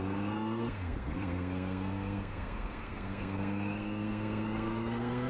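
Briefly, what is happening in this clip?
Motorcycle engine pulling up through the revs.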